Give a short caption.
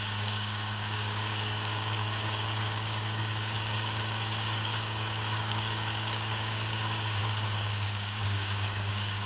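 A vehicle's engine, heard from an onboard camera, runs at a steady pitch at speed under a haze of wind and road noise.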